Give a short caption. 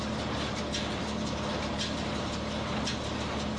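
Farm tractor engine running steadily while pulling a small square hay baler, its plunger clacking at an even beat.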